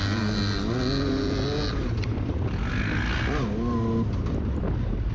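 Side-by-side UTV engine running hard under a steady driving drone. Its revs rise and fall twice, early and about midway through.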